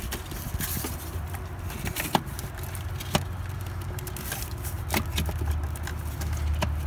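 Hands working a wiring connector and its wires back into place in a truck's engine bay: scattered small clicks and rustles over a steady low rumble.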